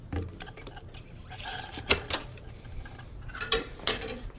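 Scattered metallic clicks and knocks as the rear wheel of an e-bike is worked loose and taken out of the frame in a repair stand, the loudest clank about two seconds in.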